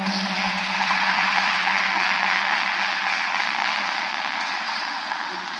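Audience applauding, fading slowly toward the end.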